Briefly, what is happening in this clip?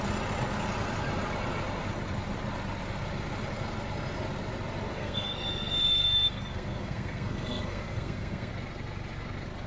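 Truck diesel engine idling.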